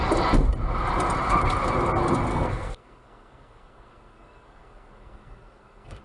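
Loud rumbling and clattering inside a car, with sharp knocks, as it drives through a cloud of dust thrown up in a crash. It cuts off abruptly about two and a half seconds in to a faint, steady car-interior hum, with a brief thump near the end.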